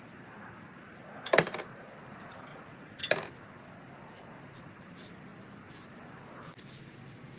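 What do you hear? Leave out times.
Metal garden-fork tines striking stones in dry, rocky soil.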